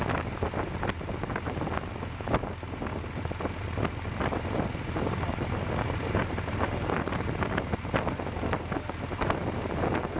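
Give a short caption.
Wind buffeting the microphone over the steady low drone of a Dutch barge's engine running under way.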